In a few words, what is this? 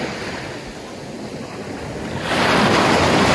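ocean waves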